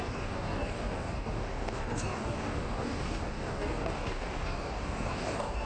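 Steady low rumble of city street traffic, with no distinct single event standing out.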